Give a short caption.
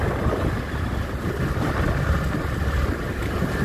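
Steady wind rushing over the microphone of a camera moving with a pack of road-race cyclists, over a continuous low road rumble.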